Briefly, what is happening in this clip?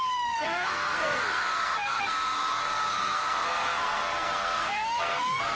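Fire-truck sirens sounding loudly at close range, several overlapping: fast yelping warbles alternate with slow wails that rise and fall.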